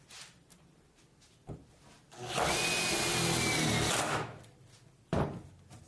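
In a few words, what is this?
impact driver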